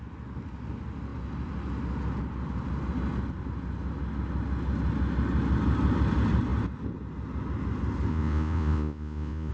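Union Pacific diesel freight train passing below, a steady low rumble and engine drone that grows louder toward the middle and dips briefly twice.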